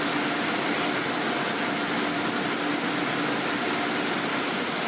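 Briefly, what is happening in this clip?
Automatic car wash tunnel machinery running: a loud, steady rush of air blowers and water spray, with a faint high whine and a lower hum running through it.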